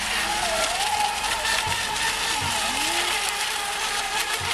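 Several electric Mini Eco Expert RC racing boats running on the water. Their motors whine in wavering, gliding pitches that rise and fall as the boats pass and turn.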